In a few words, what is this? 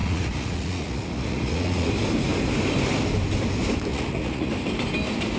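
freight train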